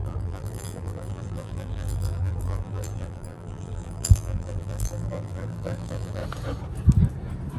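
Labrador puppy panting as it moves about, with a couple of sharp clicks, about four and six and a half seconds in.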